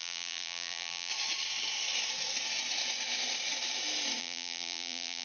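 Clockwork motor of a vintage wind-up Sparkling Robot toy running down with a steady whirring, its flint sparker grinding as the robot walks.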